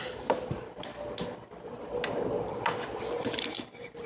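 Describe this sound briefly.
Small plastic dolls and toys being handled: scattered light clicks and taps with short rustling as a doll is moved and a tiny toy cup is taken from its hand.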